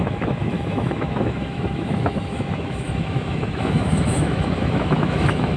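Motorcycle ridden at a steady cruising speed, heard from on the bike: the engine running with wind and road noise.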